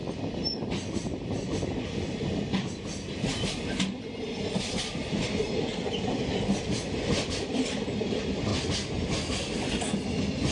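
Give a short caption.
Container freight train passing close by.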